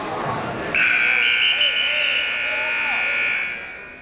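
Gym timing buzzer sounding one long steady blast, starting about a second in and cutting off sharply near the end, stopping the wrestling.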